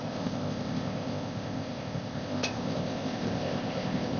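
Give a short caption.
Food frying and being stirred in a metal wok, with a steady sizzle and irregular sharp clinks and scrapes of a metal spatula against the pan, over a steady hum.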